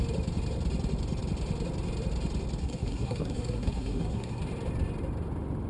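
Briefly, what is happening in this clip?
Car driving at speed, heard from inside the cabin.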